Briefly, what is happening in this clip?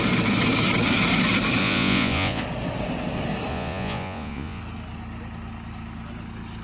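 Mini silage baler running, with a steady low machine hum.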